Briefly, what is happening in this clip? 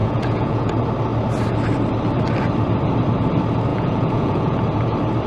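An engine running steadily with a constant low hum and scattered clicks.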